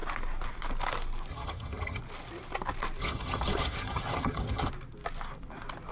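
Cellophane shrink wrap crinkling as it is pulled off a Panini Prizm baseball card box, then foil card packs rustling and crackling as they are drawn out of the box, in irregular snaps.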